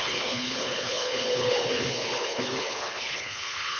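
Electric power tool cutting a wooden trunk panel along a traced outline, starting abruptly and running steadily, its motor pitch wavering as the blade is fed through the wood.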